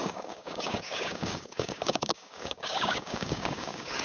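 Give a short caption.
Rustling and scraping of jacket fabric against the microphone as the camera is handled and moved, with a couple of sharp knocks.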